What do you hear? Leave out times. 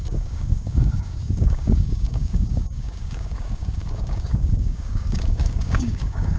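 A bike rolling over a rough, rocky dirt road: a steady rumble and buffeting with irregular clattering knocks from the tires and frame.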